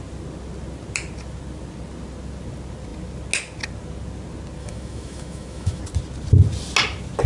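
Two sharp snips of scissors cutting off excess material, about a second in and again about three and a half seconds in. Near the end come a soft thump and a few quick clicks of small items being handled.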